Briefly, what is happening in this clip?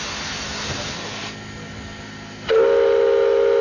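Narrow-gauge steam locomotive hissing loudly with escaping steam.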